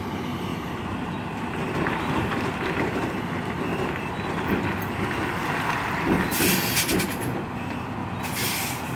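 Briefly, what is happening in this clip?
Semi truck's diesel engine running steadily at low speed while backing a trailer, with several short hisses of air from its air brakes.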